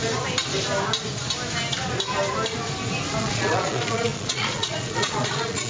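A teppanyaki chef's metal spatula and fork chopping and scraping food on a hot steel griddle: rapid sharp clicks of metal on steel over a steady sizzle of frying.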